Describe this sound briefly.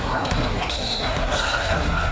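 Basketball bouncing on a hardwood gym court during play, with repeated sharp bounces, under spectators' voices echoing in a large gym.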